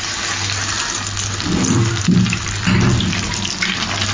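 Spoonfuls of squash-and-tuna fritter batter frying in hot oil in a pan: a steady sizzle with fine crackling.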